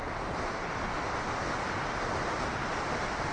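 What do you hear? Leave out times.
Wild Hawk radio-controlled model airplane in flight, heard through its onboard camera: steady rushing airflow over the microphone with the motor's whine.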